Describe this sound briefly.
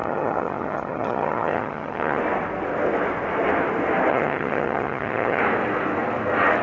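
Jet aircraft passing low overhead at night: a loud, rough jet roar with crackle.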